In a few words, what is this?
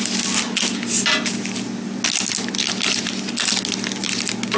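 plastic bag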